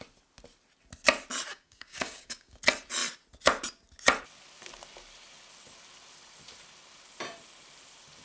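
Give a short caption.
A red bell pepper being handled and cut on a wooden chopping board.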